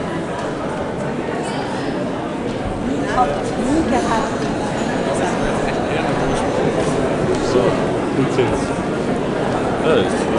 Musikwissenschaft, Karl-Schönherr-Straße, Innsbruck, Österreich - Blasmusikkapelle Mariahilf/St. Nikolaus im Canesianum Teil 3
Canesianum Blasmusikkapelle Mariahilf/St. Nikolaus, vogelweide, waltherpark, st. Nikolaus, mariahilf, innsbruck, stadtpotentiale 2017, bird lab, mapping waltherpark realities, kulturverein vogelweide